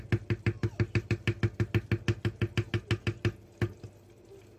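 Wooden spatula stirring spinach and potatoes fast in a clay handi as they fry, knocking and scraping against the clay about six times a second; the stirring stops about four seconds in.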